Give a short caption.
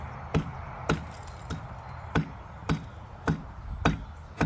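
Hammer striking a concrete pool deck over and over, chipping chunks off its edge.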